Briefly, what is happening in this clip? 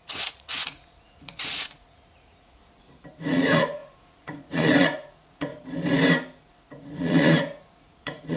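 A steel hand file rasping across the threaded stud on top of a metal axe head. There are three quick strokes first.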